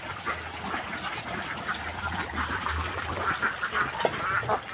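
A flock of ducks quacking, many short calls overlapping one another, with a low rumble underneath.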